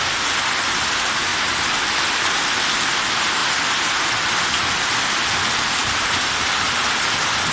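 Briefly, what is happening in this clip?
Heavy rain pouring down steadily on the ground and standing water, an even hiss that does not let up.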